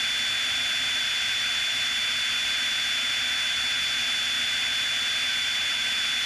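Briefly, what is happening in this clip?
Steady in-flight noise of a Piper Cherokee in cruise: its single piston engine and propeller drone mixed with airflow rush, with a steady high whine over it.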